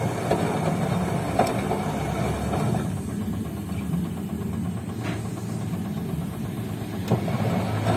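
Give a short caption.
Zanussi front-loading washing machine in its wash cycle: the motor runs and the drum tumbles laundry through soapy water.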